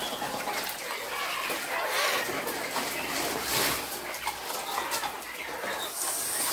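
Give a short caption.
Many caged quail chirping and calling in short notes, with a few light clicks and rattles from the wire cages.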